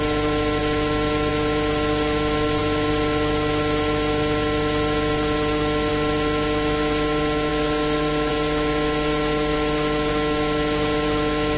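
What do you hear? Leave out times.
Steady electrical hum made of several fixed tones, over a constant hiss.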